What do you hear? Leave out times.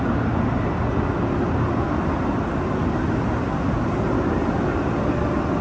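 Steady ambient din of a busy railway station: an even, rumbling wash of noise with no distinct event standing out.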